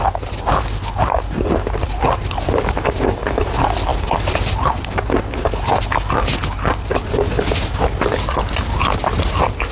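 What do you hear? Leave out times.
Close-up crunching and chewing of black shale clay.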